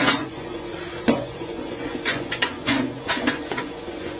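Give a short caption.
Concrete block-making machine at work.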